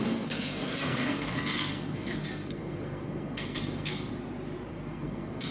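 Clatter of small hard objects being handled: a knock at the start, then a quick run of clicks over about two seconds, and a few more clicks later on.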